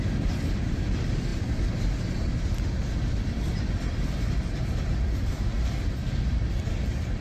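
CSX open hopper freight cars rolling past, a steady rumble of steel wheels on the rails.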